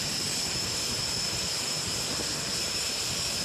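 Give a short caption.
Aircraft turbine engine running steadily, a loud even rush with a constant high-pitched whine over it.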